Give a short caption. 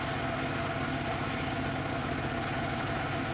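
Engine driving a portable circular sawmill, running steadily with the saw blade spinning free between cuts.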